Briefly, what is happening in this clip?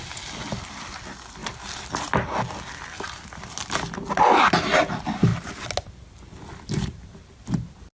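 Hands pressing and squeezing slime: soft crackling with small pops and sticky clicks as air pockets in the slime burst.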